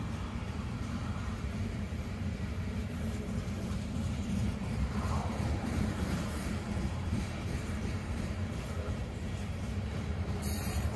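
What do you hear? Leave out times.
Freight cars of a CSX mixed freight train rolling past.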